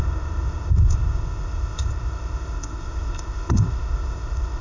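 Scattered clicks from a computer mouse and keyboard, a few faint ticks and one sharp click a little after the middle, with a soft thump about a second in, over a steady low hum.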